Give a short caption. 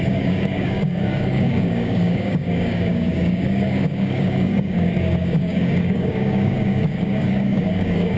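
Farm tractor's diesel engine running steadily under load as it tows a dirt pan, heard from inside the cab.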